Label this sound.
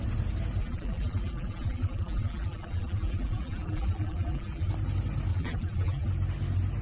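engine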